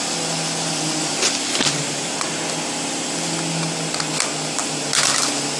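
Sharp clicks and knocks of an old Samsung mobile phone being handled and set down on a hard floor, a few light ones first and a louder clatter of taps a little past halfway. A steady low hum runs underneath.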